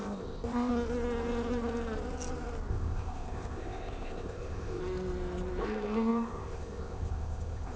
Niévroz, Rue Henri Jomain, bees in the Virginia creeper
A lot of bees on a summer day.
Niévroz, France, 4 July 2011